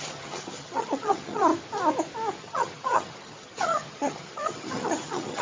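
Newborn puppies squeaking and whimpering faintly while suckling at their mother: many short, quick squeaks that bend up and down in pitch, thickest in the first half and again near the end.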